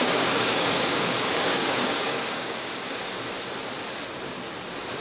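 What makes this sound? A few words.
sea water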